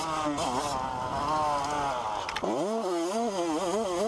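Honda CR85 85cc two-stroke dirt bike engine running under way, its revs rising and falling with the throttle. About two and a half seconds in the revs drop sharply, then climb back up.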